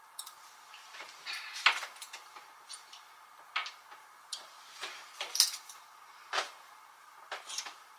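Clothes hangers clicking and scraping against a closet rail as sweaters are pulled down one at a time, in irregular, separate clinks.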